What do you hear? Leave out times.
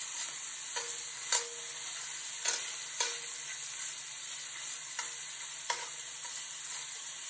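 Marinated beef sizzling and frying in a stainless steel pan, with metal tongs clicking against the pan now and then as the pieces are stirred and turned.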